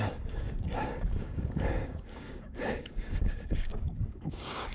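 A man breathing hard, about one loud breath a second, from the strain of reeling in a big fish on a spinning rod, over a steady low rumble of wind and sea.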